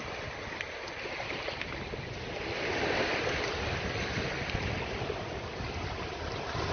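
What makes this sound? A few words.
sea waves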